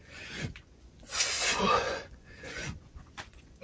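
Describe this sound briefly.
A man breathing hard between sets of push-ups.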